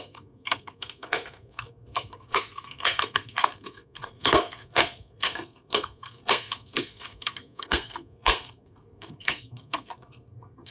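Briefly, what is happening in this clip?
Lego plastic pieces clicking and snapping together as they are pressed into place, with small pieces rattling as they are handled.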